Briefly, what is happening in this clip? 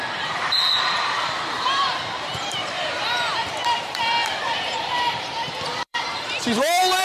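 Indoor volleyball play in a large hall full of courts: sneakers squeaking on the court and balls being struck, over the steady chatter of a crowd.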